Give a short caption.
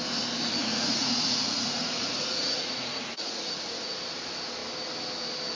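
Vacuum cleaner running steadily while picking up fallen hair from the floor: a rush of air with a steady high whine.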